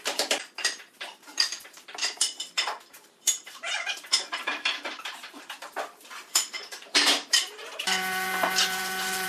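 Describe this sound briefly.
Irregular taps, clicks and light knocks from hand work on a pine table frame.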